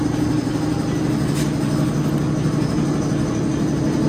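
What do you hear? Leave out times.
A steady, low machine hum, a motor running, starts abruptly a moment in and holds at an even level.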